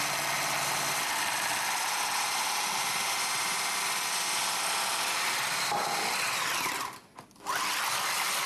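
Handheld electric blender running steadily as it whips meringue with gelatin and cream toward a thick, airy mousse. About seven seconds in it cuts out briefly and then starts again.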